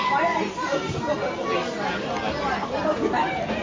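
Several voices calling and shouting over one another, players on the pitch and spectators at the touchline, with no single voice standing out.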